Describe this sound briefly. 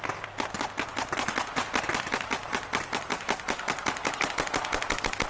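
Planet Eclipse Gmek mechanical paintball marker firing rapid strings of shots, as fast as a finger can work its slide trigger.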